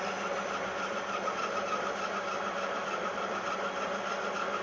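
LG-2080DS geared-head engine lathe running and taking a cut under power feed, a steady hum with a faint whine. The feed rate is turned well up, yet the metal chips are still coming off long and stringy rather than breaking.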